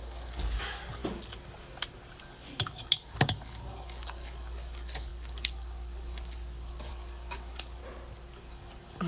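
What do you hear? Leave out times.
Metal chopsticks clinking and tapping against a glass food container, in scattered single clicks and small clusters, over a steady low hum.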